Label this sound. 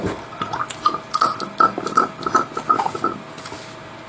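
object handling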